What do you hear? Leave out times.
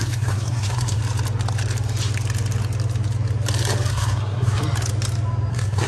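A steady low hum throughout, with scattered clicks, scrapes and rustles of packets being handled.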